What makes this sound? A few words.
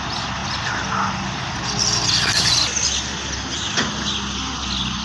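dump truck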